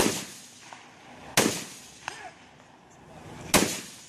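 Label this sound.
rifle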